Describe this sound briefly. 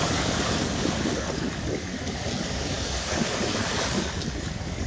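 Small sea waves breaking over and washing among seaweed-covered rocks, a continuous churning wash that surges louder a couple of times as waves come in.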